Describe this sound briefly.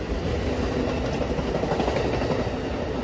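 Train passing close by, its wheels clicking rapidly over the rail joints.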